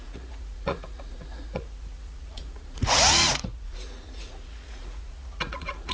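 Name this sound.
power drill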